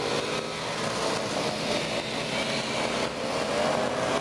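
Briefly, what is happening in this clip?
Several vintage two-stroke snowmobile engines running as the sleds pass one after another, their pitches overlapping and rising and falling.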